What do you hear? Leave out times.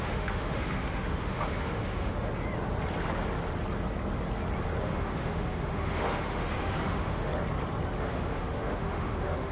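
Calm sea water lapping gently over a pebble shore, over a steady low rumble.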